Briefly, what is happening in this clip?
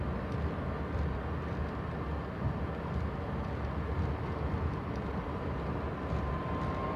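Inside a Jaguar police car driving at medium speed through town: steady engine and road rumble in the cabin, with the engine's pitch slowly rising and falling as the car speeds up and eases off.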